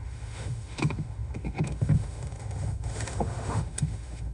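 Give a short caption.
Scattered plastic clicks, scrapes and rattles as a Jeep Wrangler's blend door actuator is wiggled back into its mount under the dashboard, over a steady low rumble.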